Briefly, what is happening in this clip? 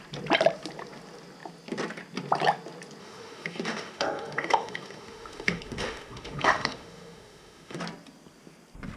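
Hand pump on an oil drum being worked.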